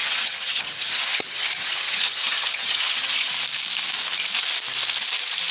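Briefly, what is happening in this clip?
Slices of pork belly sizzling in their fat on a hot griddle, with short clicks of metal tongs and scissors turning and cutting the meat.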